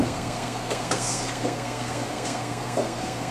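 Footsteps going down a staircase: a few faint, irregular soft thuds over a steady low room hum.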